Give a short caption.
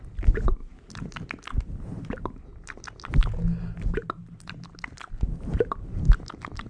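Gloved hands scratching and rubbing a fluffy microphone windscreen up close, making a crackly, crunchy ASMR texture of many small clicks.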